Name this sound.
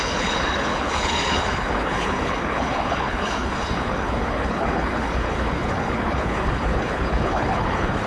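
train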